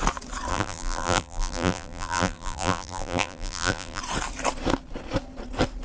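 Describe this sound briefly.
Powdery blue-tinted crushed ice being bitten and chewed from a glass bowl: a dense, steady run of crisp crunches and crackles.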